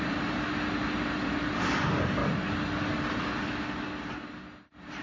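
Fiber laser cutting machine running with a steady hum and hiss as its cutting head travels over the sheet. The sound drops away briefly a little after four and a half seconds in.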